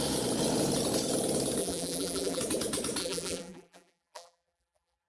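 Citroën GS air-cooled flat-four engine running on its first start after a rebuild, not yet tuned or warmed up. It runs loud and steady with a fast even beat, then falls away about three and a half seconds in, followed by a single short click.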